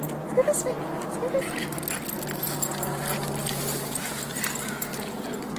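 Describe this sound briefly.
A puppy's collar tags jingling with scattered light clicks and rustles as she moves about.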